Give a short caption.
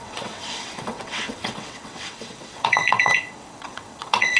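Microwave oven range control panel beeping as its keys are pressed.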